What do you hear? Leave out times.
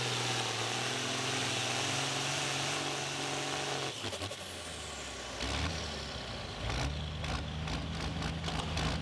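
Ford TW-20 pulling tractor's turbocharged diesel engine running hard under full load as it drags the weight sled.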